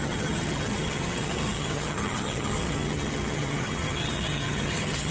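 Steady road traffic noise, with a couple of short high tones near the end.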